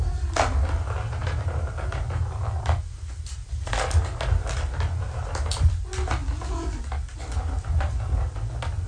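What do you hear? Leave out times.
Kittens batting a Catit trackball toy: its ball rattling and rolling round the plastic track, with scattered clicks and knocks, over a steady low hum.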